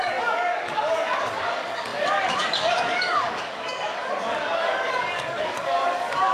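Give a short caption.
Live basketball game sound in a gymnasium: a crowd of spectators talking and shouting over each other, with a basketball bouncing on the hardwood court.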